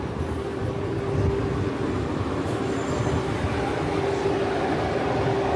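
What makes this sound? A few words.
heavy vehicle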